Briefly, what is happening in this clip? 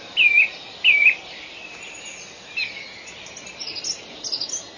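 Wild birds singing over a faint steady hiss: repeated short whistled notes.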